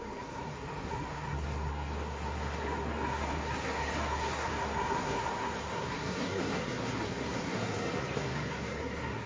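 Canadian Pacific freight train rolling past: a steady low rumble from the locomotive and cars, stepping up louder about one and a half seconds in, with long steady squealing tones from the wheels on the curve.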